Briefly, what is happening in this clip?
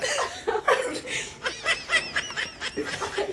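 Several people laughing together in snickers and chuckles.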